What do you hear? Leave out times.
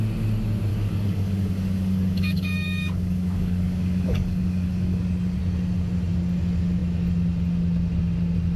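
Light airplane's piston engine and propeller droning steadily in the cockpit on final approach.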